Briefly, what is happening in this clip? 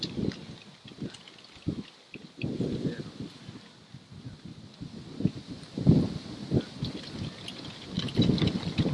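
Wind buffeting the microphone in irregular gusts.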